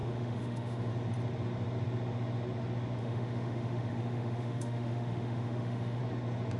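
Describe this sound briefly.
Steady low machine hum, like a fan or air-conditioning unit running in a small room, with two faint light ticks.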